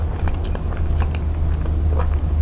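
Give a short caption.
Close-miked chewing and biting of mouthfuls of rice and stew, a dense run of short wet clicks and smacks from the mouth, with a low steady hum underneath.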